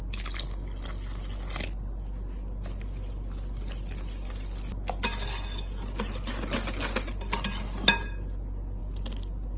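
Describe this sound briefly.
Kitchen baking sounds over a steady low hum.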